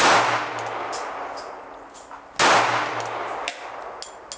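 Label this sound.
pistol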